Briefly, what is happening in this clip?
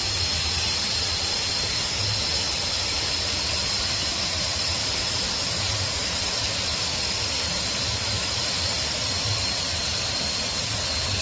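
Night insects trilling in a steady, continuous high-pitched drone, over a soft even hiss of outdoor ambience.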